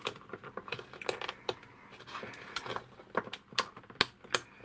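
Irregular small plastic clicks and taps as a snap-in 45 rpm adapter is worked loose by hand from the centre of a record player's turntable platter. The sharpest clicks come in the second half.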